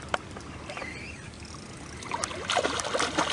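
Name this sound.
fish splashing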